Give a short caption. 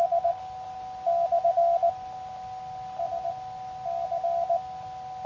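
Morse code (CW) signal received on a QRP Labs QCX Mini transceiver: one steady-pitched beep keyed in short groups of dots and dashes with pauses between them, a summit station sending its summit reference. Faint steady tones sit underneath.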